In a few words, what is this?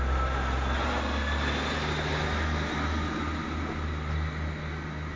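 diesel train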